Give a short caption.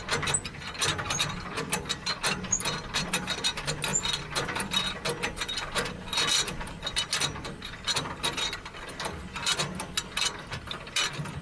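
Trailer tongue jack being cranked down, its gears clicking rapidly and irregularly as the tongue lowers onto the hitch.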